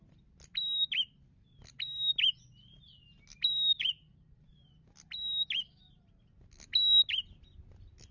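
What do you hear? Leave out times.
A caged prenjak singing its loud, repeated call.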